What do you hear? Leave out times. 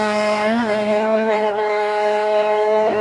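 Rally car engines at high revs.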